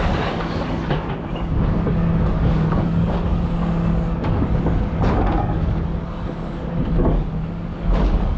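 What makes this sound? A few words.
garbage truck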